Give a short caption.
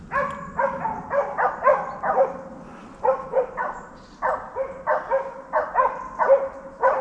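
Pack of hunting dogs baying at a bear some way off, many short barks in quick succession without pause.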